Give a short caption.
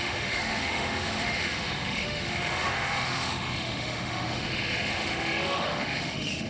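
Holden VP Commodore wagon's 5-litre V8 held at high revs through a burnout, rear tyres spinning and smoking on the bitumen. The revs rise and fall several times over a steady wash of tyre and exhaust noise.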